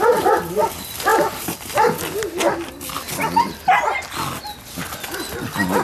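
Two three-month-old Belgian Malinois puppies vocalizing in play as they tug at a toy, with short pitched yaps and growls coming about once a second.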